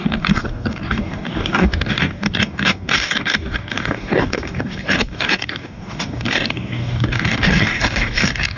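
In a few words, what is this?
bicycle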